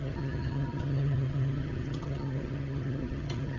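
A few light clicks of a spoon and fork against a plate while eating, over a steady low hum.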